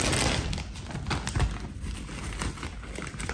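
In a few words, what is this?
cling film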